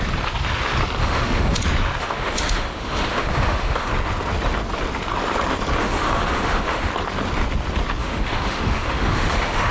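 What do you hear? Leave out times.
Wind buffeting the microphone and mountain bike tyres rolling over a rocky dirt trail as the bike is ridden, with a few sharp clicks of the bike rattling over rock.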